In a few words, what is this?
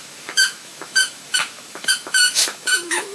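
squeaky toy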